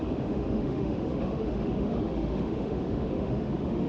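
Steady, low cabin roar of a Boeing 717 airliner in flight, from its two rear-mounted turbofan engines and the air rushing past the fuselage.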